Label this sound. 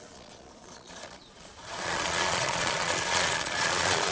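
mallet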